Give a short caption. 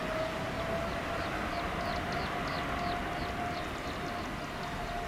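Boeing 777-300ER's GE90-115B turbofans spooling up to takeoff thrust.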